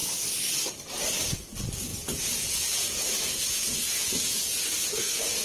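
Steady hiss with scattered low knocks and scuffs from someone climbing a ladder while holding the phone.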